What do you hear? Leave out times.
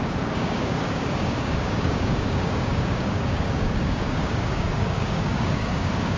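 Ocean surf breaking and washing onto a beach.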